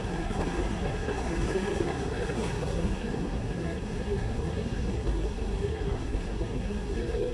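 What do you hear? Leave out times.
Freight train cars rolling steadily past: tank cars and covered hoppers running over the rails with a continuous low rumble of wheels on track.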